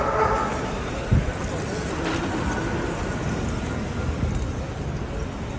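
Street ambience: a steady low rumble of city traffic, with a single thump about one and a half seconds in.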